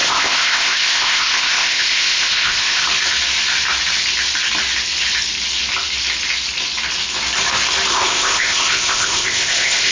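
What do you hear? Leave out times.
Chicken pieces frying in hot oil in a pan: a steady sizzle with many small crackles and spatters.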